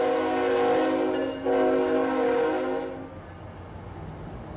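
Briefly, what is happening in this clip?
A freight train rumbles along.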